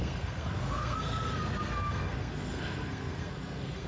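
Busy street traffic: a steady rumble of passing vehicles. A single high tone, about a second long, starts about a second in.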